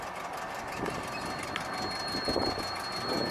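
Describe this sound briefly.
A 1969 Volkswagen Type 3's air-cooled flat-four engine running.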